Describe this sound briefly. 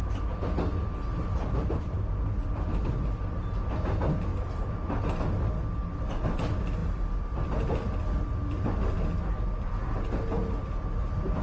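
Narrow-gauge (762 mm) electric train, unit 261F, running along the track, heard from inside the driver's cab: a steady rumble of wheels on rail with a constant whine and scattered clacks.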